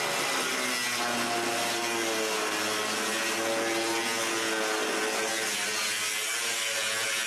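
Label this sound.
angle grinder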